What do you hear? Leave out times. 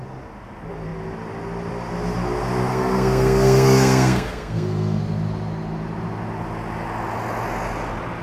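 Cars passing on a road.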